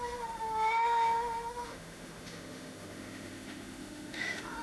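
Domestic cat yowling: one long, drawn-out yowl that stops about two seconds in, then a second yowl starting near the end that falls in pitch. A territorial yowl at an intruder.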